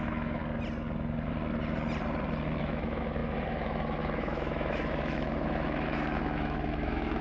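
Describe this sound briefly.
Eurocopter AS350B3 Écureuil helicopter on approach, with its main rotor beat and turbine running steadily. The sound grows louder as it comes in close and settles into a low hover.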